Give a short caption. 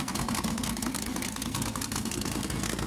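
Classic muscle car's engine idling loudly.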